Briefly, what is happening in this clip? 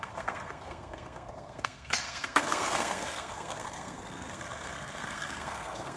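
Skateboard on concrete.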